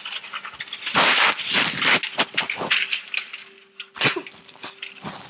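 Clear plastic bag, used as a piping bag, crinkling and rustling in irregular bursts as it is filled and squeezed, with a sharp click right at the start.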